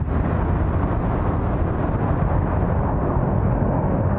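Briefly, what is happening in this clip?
Jet noise from an McDonnell Douglas MD-82's two rear-mounted Pratt & Whitney JT8D-217-series low-bypass turbofans at takeoff thrust, a steady loud roar through the takeoff roll up to rotation. It grows slightly louder over the run.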